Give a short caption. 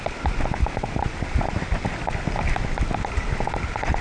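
Fast river current flowing and splashing close by, heard as a low rumble full of irregular small splashes and knocks.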